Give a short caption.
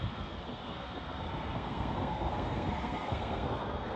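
Jet engine noise of a landing Airbus A350-941.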